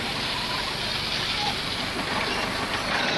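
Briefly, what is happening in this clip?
A 1950s sedan driving along a road.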